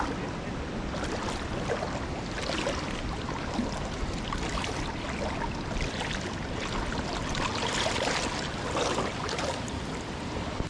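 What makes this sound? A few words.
water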